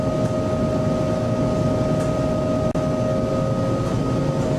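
Steady drone of machine-shop equipment, a machining center running, with a constant whine held over the noise; the sound drops out for an instant about three seconds in.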